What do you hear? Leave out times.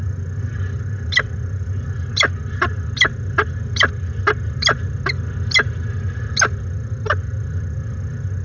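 Peregrine falcon chick begging while being fed at the nest.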